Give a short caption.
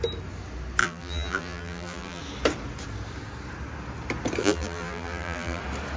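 Converted Ford Transit Connect van running with a steady low rumble, with scattered light clicks and knocks over it.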